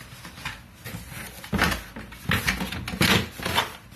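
Cardboard graphics-card box and its black packaging insert being handled: a string of short rustles and soft knocks, the loudest about two to three and a half seconds in.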